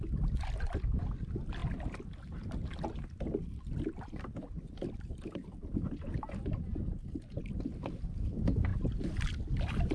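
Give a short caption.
Water splashing and slapping around a small boat, with many irregular knocks and wind rumbling on the microphone.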